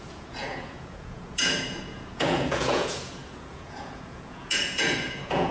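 Steel spanner clinking against the big nut on a melt spinning machine's material barrel as the nut is tightened: two bursts of about three sharp, briefly ringing metal clinks, about three seconds apart.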